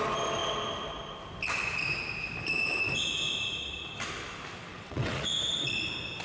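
Badminton rally: rackets striking the shuttlecock with a sharp crack about once a second, echoing in a large hall, with several high-pitched squeaks of sports shoes on the court floor between hits.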